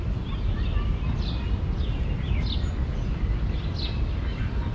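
Songbird chirping in short falling notes, roughly one a second, over a steady low rumble of background noise.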